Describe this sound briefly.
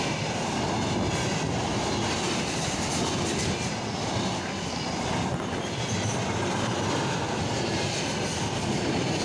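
A container train of loaded flat wagons rolling past at speed, close by. Its steel wheels make a steady, loud rumble on the rails, with scattered clicks and knocks as they pass over the rail joints.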